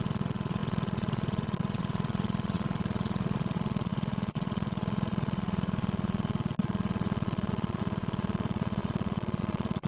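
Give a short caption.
Tecumseh 8 hp single-cylinder four-stroke engine running steadily, just after reassembly and startup, with two brief breaks in the sound.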